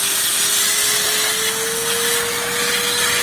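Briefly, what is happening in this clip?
Blue Evolution S+ steam-vacuum cleaner running with its tile nozzle pressed to wall tiles: a loud, steady rush of steam and suction air.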